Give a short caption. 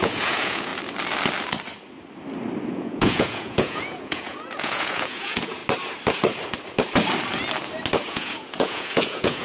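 Consumer fireworks fired from the ground in rapid succession: repeated launch bangs and crackling bursts overhead, with no let-up. Several louder single reports stand out among them.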